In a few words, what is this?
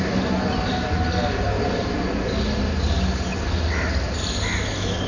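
bird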